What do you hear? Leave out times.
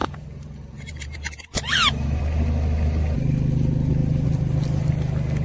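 A car engine idling low while its tyre rolls over and crushes small plastic objects.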